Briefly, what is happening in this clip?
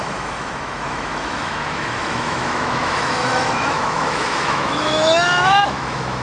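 Steady city street traffic, cars driving past, with a man's short wordless vocal sounds breaking in a few times.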